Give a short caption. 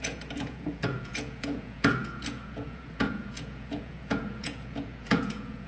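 Shop press bearing down through wooden blocks on a bent steel tractor hood under load.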